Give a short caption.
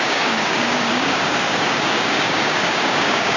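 Steady rushing of sea surf breaking around offshore rocks, an even roar with no distinct wave beats.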